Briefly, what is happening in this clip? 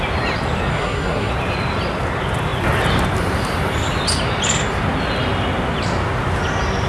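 Steady outdoor field ambience, an even background hiss with scattered faint high bird chirps and small clicks.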